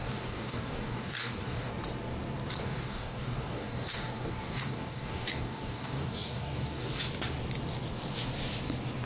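A land tortoise biting and tearing lettuce leaves: a dozen or so short, crisp crunching snips at irregular intervals.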